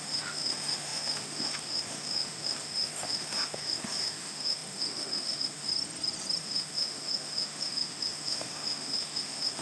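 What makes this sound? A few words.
cricket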